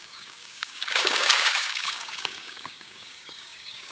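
Water splashing as a hooked pike is brought to the surface and landed: a burst of splashing about a second in that lasts about a second, a few drips after it, and more splashing starting near the end.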